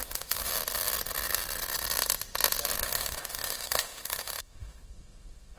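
Wire-feed welder arc crackling steadily while welding steel, then cutting off suddenly about four and a half seconds in. The welder is set so hot that it burns holes through the metal.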